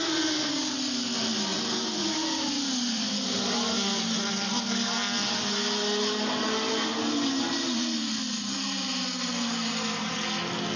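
Several Formula 2 open-wheel racing cars running hard past the track side, their engine notes overlapping and sliding down in pitch again and again.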